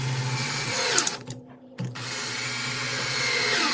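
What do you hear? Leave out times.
Cordless drill-driver driving screws into wall anchors one after another.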